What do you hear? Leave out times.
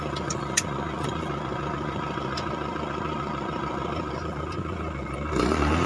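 Vehicle engine running, heard from inside the cab.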